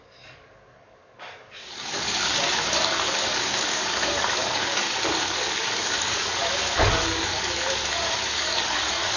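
Water spraying from a garden-hose spray nozzle onto a car's body panels, a steady hiss and patter. It starts about one and a half seconds in and cuts off just before the end, with a single dull thump partway through.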